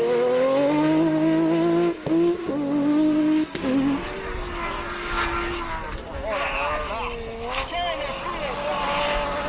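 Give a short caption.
Rally cars driven flat out on a loose dirt and gravel stage, one after another, engines revving up and dropping back through the gears again and again. Tyres spin and slide on the loose surface, throwing soil and gravel.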